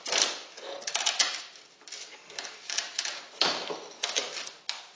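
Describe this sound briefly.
Irregular sharp plastic clicks, snaps and creaks as an old 1981 Camaro tail light lens is pried off its housing by hand.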